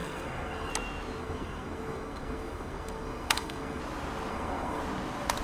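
A handful of sharp single clicks from a computer keyboard being used to type a search, spaced a second or two apart, over a steady low hum of room noise with a faint constant tone.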